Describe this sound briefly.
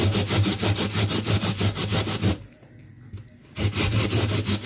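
A red onion being grated by hand on a flat grater: fast, even rasping strokes in four long runs with short pauses between.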